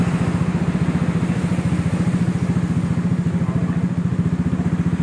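Honda PCX 160 scooter's single-cylinder engine idling steadily through an SKR aftermarket racing exhaust built for a deep bass note, giving an even, rapid pulsing exhaust sound with no revving.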